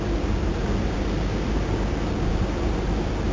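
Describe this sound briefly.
Steady background hiss with a low hum and no distinct sound events: room tone while fine wires are twisted by hand.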